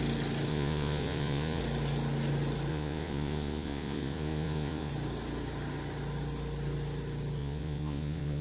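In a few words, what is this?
engine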